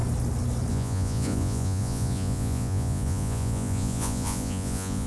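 Steady low hum under an even hiss of background noise, with a few faint clicks.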